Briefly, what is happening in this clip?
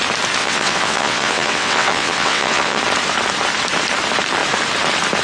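Steady rain falling, made up of many separate drop hits at an even level.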